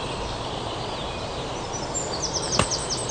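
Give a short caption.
A 54-degree wedge clipping a golf ball on a short chip shot.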